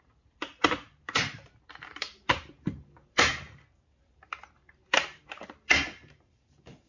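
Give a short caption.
Lid of a Stanley Fast Flow plastic water jug being fitted and clamped down with its latches: a series of sharp plastic clicks and knocks.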